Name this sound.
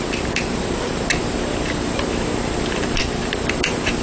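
iPod handling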